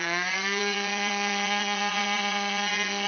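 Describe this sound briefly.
Irvine 40 MkII two-stroke model glow engine with a 10x6 propeller running at high speed, about 12,300 rpm.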